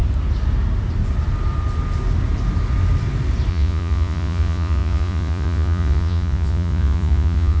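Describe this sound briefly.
A steady low rumble of outdoor background noise, with faint short high tones now and then.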